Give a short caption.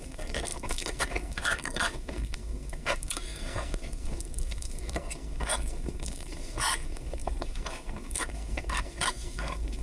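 Close-miked chewing and biting of poutine, fries in gravy with cheese curds, with many irregular wet mouth clicks and smacks.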